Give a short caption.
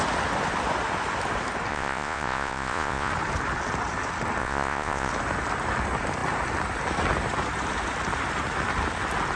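Wind buffeting the microphone, mixed with road and tyre rumble, while riding a Dualtron Victor electric scooter along a road.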